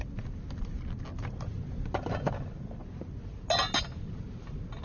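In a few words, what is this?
pouring water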